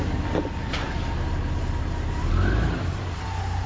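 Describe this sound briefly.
Toyota LandCruiser engine running as the 4x4 crawls along a rough bush track.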